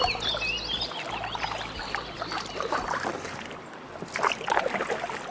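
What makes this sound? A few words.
kayak paddle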